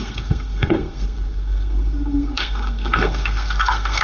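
A few faint, light clicks and knocks as the plastic case and circuit board of a dismantled Fluke 8021B multimeter are picked up and turned over in gloved hands.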